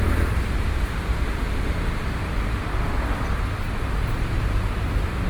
Sec., Xinsheng N. Rd., Zhongshan Dist. - Intersection corner
Intersection corner, Environmental sounds, Traffic Sound, Binaural recordings, Zoom H4n+ Soundman OKM II